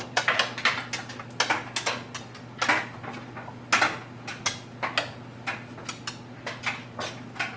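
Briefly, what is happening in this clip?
LG Mega Capacity clothes dryer running with a steady motor hum.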